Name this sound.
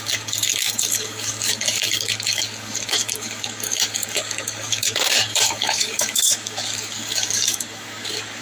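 bubble wrap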